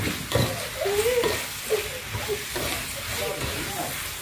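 Spatula stirring and scraping pork belly and salted radish around a wok, with the food sizzling as it fries and a few sharp knocks of the spatula on the pan.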